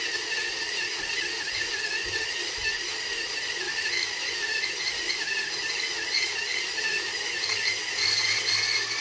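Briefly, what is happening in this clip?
A Gawoody electric motor kit driving a 1Zpresso K Pro hand grinder, grinding light-roast coffee beans at espresso fineness.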